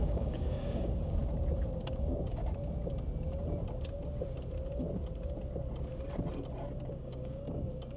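Land Rover Discovery Td5's five-cylinder turbodiesel running at low speed, heard from inside the cabin. From about one and a half seconds in, a light regular ticking comes in, about three ticks a second.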